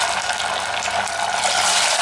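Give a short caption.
Water just poured into a stainless steel pot of hot oil, fried onions and tempering spices, sizzling and bubbling steadily as it hits the hot fat.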